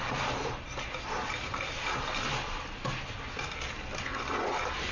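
Wire whisk stirring thick chocolate brownie batter in a glass bowl: faint, soft mixing with light ticks and one sharper click about three seconds in.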